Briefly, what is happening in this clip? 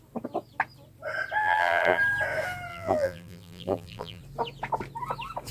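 Chickens clucking throughout.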